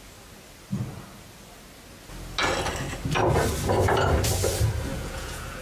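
A steel bench vise being clamped on a rusty cleaver blade. A low knock comes about a second in, then about three seconds of clicking and clanking metal as the vise is worked.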